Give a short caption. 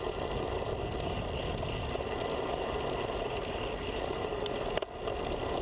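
Steady wind and road noise on a handlebar-mounted action camera while riding a road bicycle.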